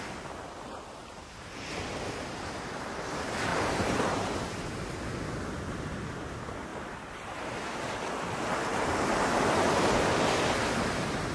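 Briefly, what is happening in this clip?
Sea waves breaking and washing up a beach, swelling and ebbing in three surges.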